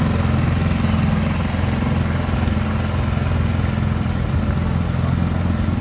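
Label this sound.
engine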